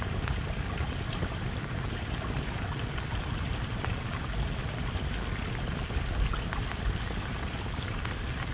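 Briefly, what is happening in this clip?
Béchamel and melted cheese over ham hocks sizzling and bubbling in a hot clay dish beside embers: a steady hiss full of small crackling pops.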